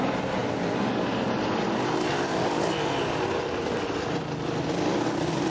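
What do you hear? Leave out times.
Several off-road motorcycle engines revving as a group of dirt bikes rides past, their pitches overlapping and rising and falling with the throttle.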